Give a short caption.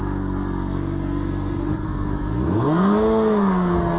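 Honda sport bike engine running at a steady pitch for most of the time.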